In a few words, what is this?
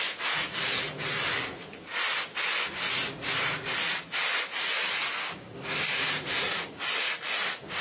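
scrub brush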